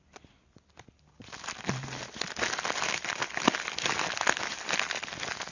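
A plastic mailer envelope crinkling and rustling as hands dig into it and pull out a small bagged item. The dense crinkling starts about a second in and stops about a second before the end.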